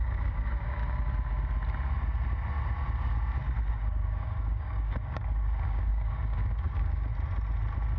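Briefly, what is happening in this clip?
Honda Rancher ATV engine running under a heavy low rumble of wind on a rack-mounted camera's microphone.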